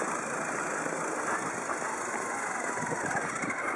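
Small four-wheeled robot car driving itself: a steady rolling and motor noise from its wheels and drive over pavement and grass.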